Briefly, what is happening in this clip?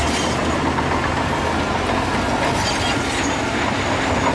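Diesel engines of heavy earthmoving machines running under load, with the low engine note shifting a few times.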